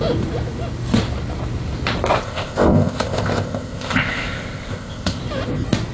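Windshield-repair adhesive disc being pried and peeled off the glass with a single-edge razor blade: a series of sharp clicks and taps from the metal blade and disc, with a short scrape as the disc comes away a little past halfway.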